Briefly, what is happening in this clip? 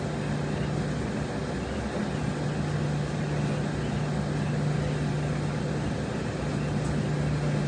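Steady low hum of laundromat machines running.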